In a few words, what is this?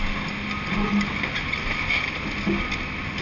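footsteps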